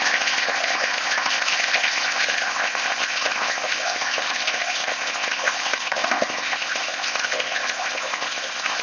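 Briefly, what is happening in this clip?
A small stream of water running steadily over rocks and pouring into a mosquito net set as a fish trap, a continuous trickling splash.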